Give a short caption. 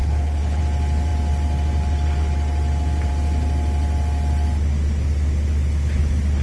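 Diesel railcar engine idling at the platform, a steady low rumble.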